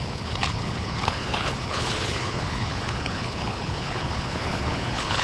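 Steady outdoor background noise in woodland, with a few faint clicks.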